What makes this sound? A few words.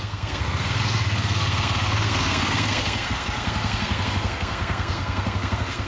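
vehicle engine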